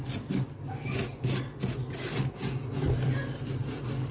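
Fingers scratching and scraping thick, flaky freezer frost: a quick, irregular series of short scraping strokes over a steady low hum.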